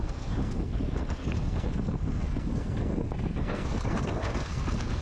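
Wind buffeting the microphone of a camera riding on a mountain bike at speed down a dirt trail, over a steady rumble of tyres on dirt with frequent rattles and knocks from the bike over the rough ground.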